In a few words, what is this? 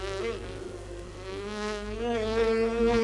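fly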